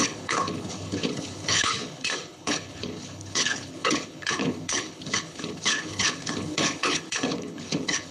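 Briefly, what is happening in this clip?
A ladle stirring and scraping around the base of a pressure cooker in a run of quick clicks and scrapes, over cumin, fennel and a cinnamon stick sizzling in hot oil as they are tempered.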